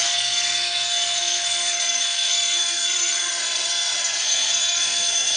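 Power drill with a Phillips screwdriver bit starting up and spinning a sheet of card stock at full speed. It gives a steady whine over a hiss, with a brief rise in pitch as it gets up to speed at the start.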